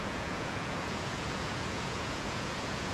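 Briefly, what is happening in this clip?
River rapids.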